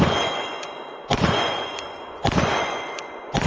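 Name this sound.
pistol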